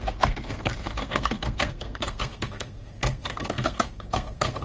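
Typing on a computer keyboard: a run of quick, irregular key clicks, several a second.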